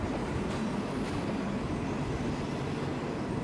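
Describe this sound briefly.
Thai passenger train running along the track, heard from the carriage window: a steady rumble and rush of wheels on rails.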